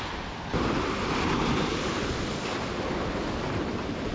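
Small waves breaking and washing up a sandy beach, with wind buffeting the microphone; the surf grows louder a little under a second in.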